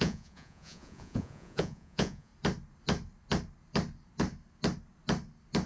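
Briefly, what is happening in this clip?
Mallet blows on the top of a new wooden axe handle, driving a double-bit axe head down to seat it on the handle.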